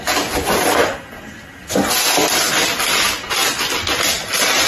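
Clear plastic packaging bag crinkling and rustling in the hands, in irregular bursts, with a short lull about a second in.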